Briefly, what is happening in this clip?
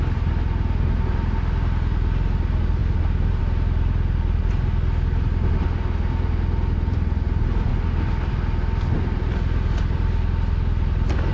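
BMW R1200RT motorcycle's flat-twin engine running steadily, with no change in pitch.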